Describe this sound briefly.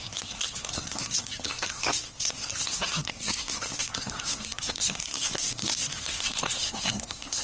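Two-week-old pug puppies stirring in a pile close to the microphone: dense small crackles and snuffles of fur and bodies moving.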